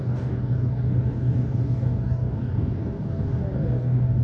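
Steady low machine hum over a rumbling background noise, with a faint thin whine above it.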